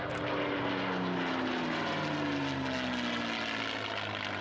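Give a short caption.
A P-51D Mustang's Packard-built Merlin V12 engine and propeller on a display fly-past, with a whistle that comes from the oil cooler scoop under the fuselage. The engine note and the whistle fall in pitch as the aircraft passes.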